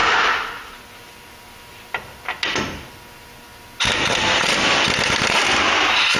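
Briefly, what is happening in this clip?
Impact wrench hammering the 21 mm caliper bracket bolts loose.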